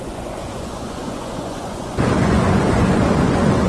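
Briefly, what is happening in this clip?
Steady rush of a small mountain stream running over rocks.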